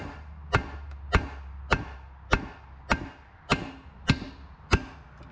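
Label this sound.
hammer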